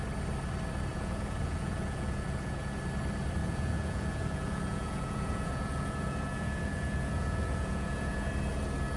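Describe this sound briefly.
Helicopter in flight heard from inside the cockpit.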